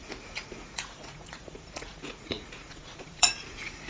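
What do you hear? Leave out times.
Close-up chewing of a mouthful of chicken fajita, with many small wet mouth clicks.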